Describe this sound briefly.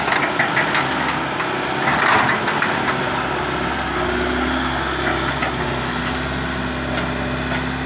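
A Link-Belt crawler excavator's diesel engine running steadily close by as the machine digs soil, with a couple of sharp knocks and a stretch of clattering.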